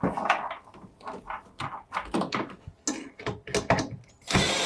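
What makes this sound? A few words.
drill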